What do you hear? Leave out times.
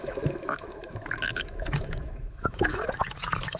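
Water gurgling and sloshing close to the microphone, with scattered short clicks and knocks throughout.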